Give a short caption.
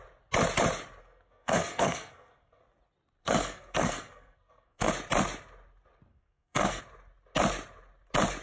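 About a dozen gunshots in quick pairs and singles, each with a short echoing tail, fired during a timed shooting stage.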